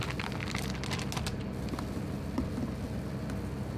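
Wire whisk clinking against a stainless steel bowl while mixing tempura batter: quick strokes for the first second and a half, then only a few light clicks.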